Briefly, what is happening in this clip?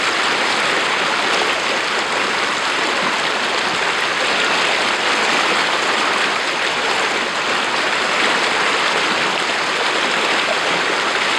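Muddy floodwater rushing and churning fast over a low ledge and down a flooded channel: a steady, loud rush of water.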